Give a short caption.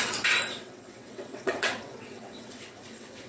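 Hammer and hand tool striking a thin metal pot as it is worked into a charcoal stove.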